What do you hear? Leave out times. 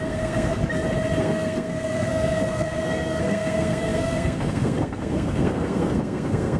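Heritage steam train running, heard from a carriage window as a steady rumble of rail and running noise.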